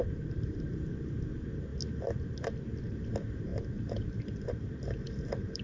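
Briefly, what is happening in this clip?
Underwater sound through a submerged camera's housing.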